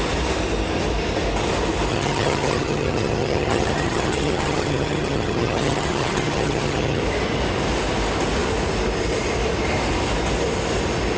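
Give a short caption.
New York City Subway 7 train (R188 cars) running alongside the underground platform, a loud steady rumble of wheels and cars.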